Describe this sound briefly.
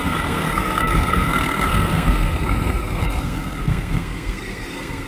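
Diamond drill rig's engine running steadily, loud and close, with a constant low hum.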